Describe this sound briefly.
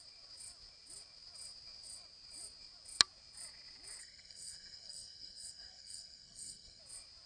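Night insect chorus of crickets.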